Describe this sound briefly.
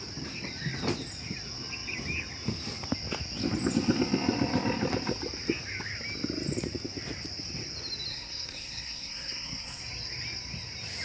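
Steady high-pitched drone of insects calling.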